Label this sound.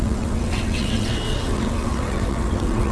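bird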